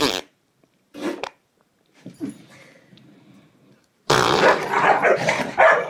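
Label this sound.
dog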